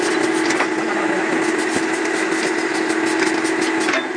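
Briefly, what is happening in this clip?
A steady motor hum, with light scratchy swishes and two sharp knocks.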